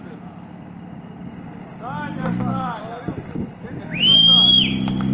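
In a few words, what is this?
SUV engine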